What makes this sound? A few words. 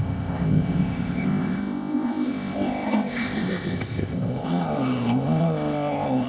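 rally car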